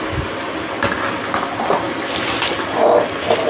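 Soaked rice being tipped into a pot of boiling water: a few sharp clicks, then soft, wet squelching splashes about three seconds in and again shortly after.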